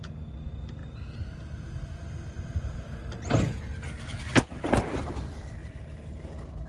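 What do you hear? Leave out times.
Traxxas Revo 2.0 RC truck running on the street, its motor whining up in pitch as it accelerates, with several louder stretches as it speeds past on the pavement.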